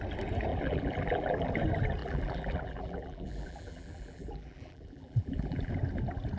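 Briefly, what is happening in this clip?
Underwater scuba breathing through a regulator: exhaled bubbles rumbling and gurgling.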